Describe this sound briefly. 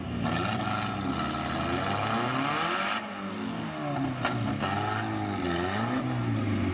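Off-road competition 4x4's engine revving up and falling back again and again as it crawls up a steep rock gully.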